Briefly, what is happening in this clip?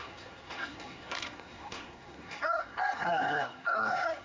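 A rooster crowing.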